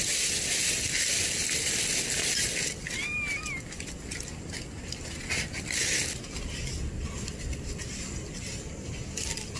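Rustling and crinkling for a few seconds near the start, then one short faint chirp about three seconds in and a single sharp click a little later, over a steady low outdoor rumble.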